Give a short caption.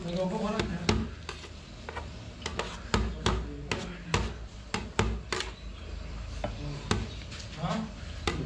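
Steel ladle clinking and scraping against a large steel serving tray, in irregular sharp knocks as portions are scooped out.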